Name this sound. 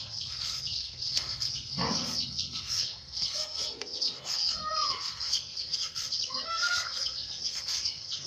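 papaya shredder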